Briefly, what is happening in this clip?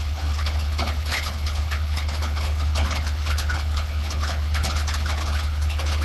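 Heavy rain pattering, scattered drops ticking steadily, over a constant low hum.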